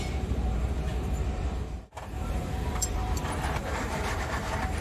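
Steady low mechanical rumble, like a running engine, broken for an instant about two seconds in, with a few light clicks after it.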